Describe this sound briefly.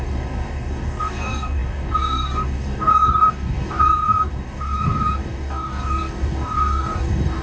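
Volvo A40E articulated dump truck manoeuvring in reverse: its backup alarm beeping steadily over the running diesel engine.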